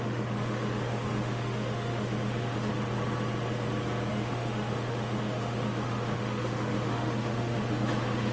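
Drill motor running with a steady hum while a twist drill bores a hole in a metal bracket. The motor cuts off about eight seconds in.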